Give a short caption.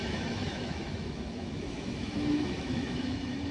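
DSB passenger train of Twindexx double-deck coaches with a Siemens Vectron electric locomotive arriving at the station.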